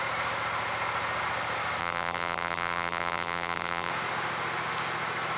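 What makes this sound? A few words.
motorcycle engine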